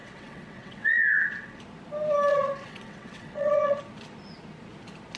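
Pet bird calls: a short bright chirp, then two longer whistled notes that each slide slightly down in pitch, with a few light clicks near the end.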